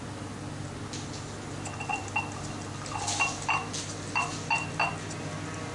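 A cut-glass bowl clinking and ringing as a cat eats dry kibble from it, its teeth and the food tapping against the glass. A few soft clinks about one and a half seconds in, then a run of about half a dozen sharper, ringing clinks in the middle.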